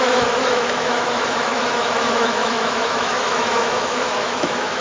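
Honey bees buzzing in a steady hum around the leftover comb of a removed hive.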